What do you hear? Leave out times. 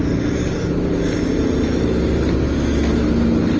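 Steady low mechanical hum with several held tones.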